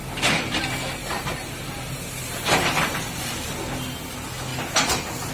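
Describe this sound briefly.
JCB backhoe loader's diesel engine running steadily under load as it digs.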